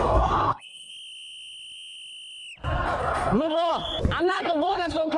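A steady high tone, about two seconds long and edited into the soundtrack so that all other sound drops out beneath it, followed by loud excited shouting and yelling from the players and onlookers.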